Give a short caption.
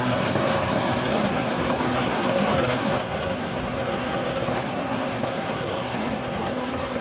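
Massey Ferguson 520 Super II combine harvester running steadily, its diesel engine and machinery droning while it unloads grain through its auger.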